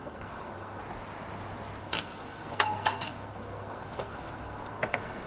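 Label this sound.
backpack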